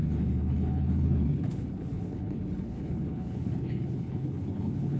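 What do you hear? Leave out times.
Cummins ISB6.7 diesel engine of a VDL DB300 double-decker bus pulling under load, heard from inside the bus.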